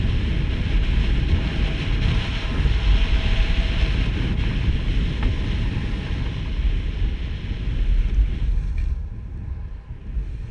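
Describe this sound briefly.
Skis running fast downhill on snow: a steady hiss of the skis sliding over the snow, with wind rumbling on the microphone.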